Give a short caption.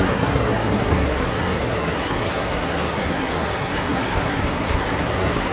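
River rapids rushing over shallow rock, a steady wash of moving water.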